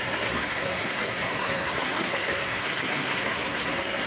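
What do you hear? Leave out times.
Small rocky creek running: water flowing and trickling over stones in a steady, even rush, a little louder for the first moment.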